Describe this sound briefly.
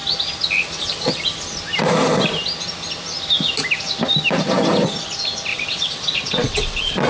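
Small birds chirping in the background, many short chirps throughout.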